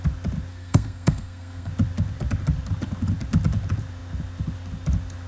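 Typing on a computer keyboard: a quick, irregular run of key clicks as code is entered.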